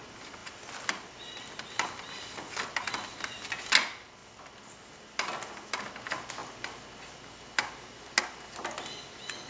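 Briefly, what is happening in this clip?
Clear plastic condensate hose being handled and fed under a garage door: irregular clicks, taps and rustles of the tubing against the door and the concrete floor.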